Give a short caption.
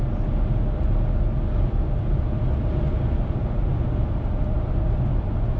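Steady road noise of a car driving at highway speed: a constant low rumble of tyres and engine.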